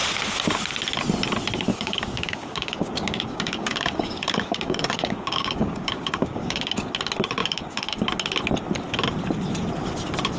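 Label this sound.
mallet and chisel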